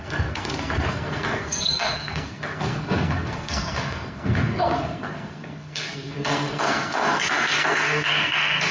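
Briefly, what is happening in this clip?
Table tennis ball clicking sharply off bats and the table in a quick run of hits during a doubles rally.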